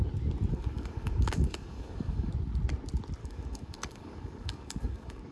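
Wood fire crackling in a small barbecue grill: irregular sharp pops and snaps, the loudest a little under one and a half seconds in and a pair near the end, over a low steady rumble.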